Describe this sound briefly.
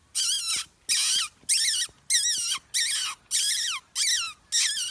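A hunter's mouth squeak, nine short high-pitched squeaks with a wavering pitch, made to imitate a small animal in distress and call a fox in.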